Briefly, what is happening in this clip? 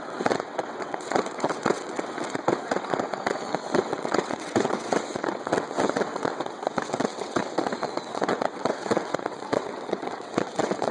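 Many fireworks and firecrackers going off at once in a dense, continuous crackle of overlapping bangs and pops, with no pause, as in a city-wide New Year's barrage.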